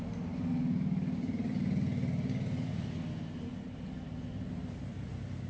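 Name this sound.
motor vehicle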